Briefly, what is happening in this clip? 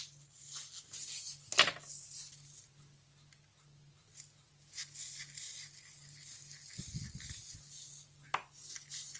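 Small sharp metal clicks.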